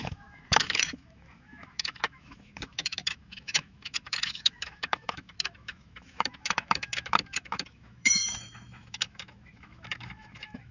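Steel wrench clicking and clinking on the air-conditioning compressor's mounting bolts as they are loosened, in a string of quick sharp metallic clicks. About seven and a half seconds in, one louder metal clink rings briefly.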